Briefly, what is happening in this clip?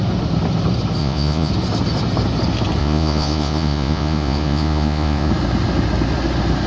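Kobelco SK220 crawler excavator working: its diesel engine runs steadily under hydraulic load, swelling slightly as it digs and slews.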